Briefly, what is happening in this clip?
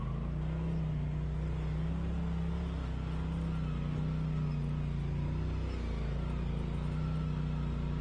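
Off-road vehicle's engine running steadily at low revs.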